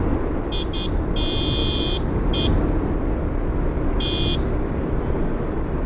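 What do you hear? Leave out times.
Motorcycle on the move, its engine and road noise running steadily, while a horn sounds in short honks.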